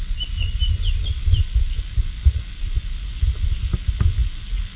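Wind buffeting the microphone, an uneven low rumble, with faint bird chirps above it.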